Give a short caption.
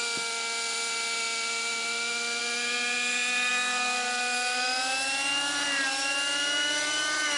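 Align T-Rex 600 nitro RC helicopter's two-stroke glow engine and rotor head running steadily while on the ground.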